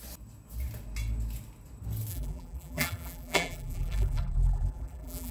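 Handling sounds as a sheet of frozen puff pastry on its backing sheet is laid over a metal baking tin on a wooden board: low bumps and thuds, with two sharp clicks about three seconds in, half a second apart.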